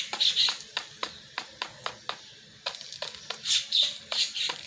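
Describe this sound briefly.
Peacock's beak pecking grain from a plastic tub.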